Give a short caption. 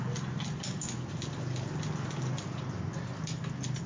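Hand pruning shears snipping small ficus (sanh) twigs on a topiary.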